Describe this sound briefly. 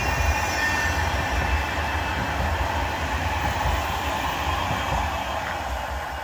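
Bombardier Flexity M5000 trams running on street track, an electric whine over the rumble of wheels on rail.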